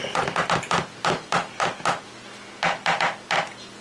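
Black plastic potato masher knocking against a plastic bowl as it works grated parmesan into mashed potatoes: a string of sharp, irregular taps, with a short pause in the middle.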